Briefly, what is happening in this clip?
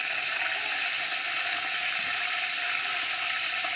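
Ginger-garlic paste sizzling in hot oil with whole spices in a large steel pot while a metal spoon stirs and scrapes the bottom.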